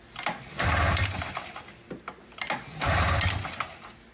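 Polaris snowmobile two-stroke engine being pulled over with the recoil starter rope, twice, about two seconds apart, each pull a short burst of cranking with sharp clicks. The engine turns over but does not fire: it is being cranked to get the pulse fuel pump drawing fuel through new lines.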